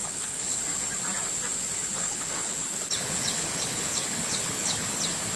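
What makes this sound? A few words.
duck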